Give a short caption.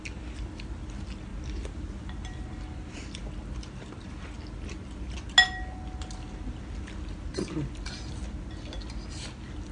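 Ceramic soup spoon and chopsticks clinking against porcelain bowls during a meal of pho.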